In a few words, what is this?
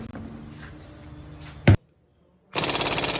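impact wrench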